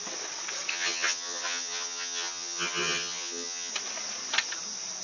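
A steady, high-pitched chorus of night insects, with a few sharp clicks and rustles of things being handled at a camp table.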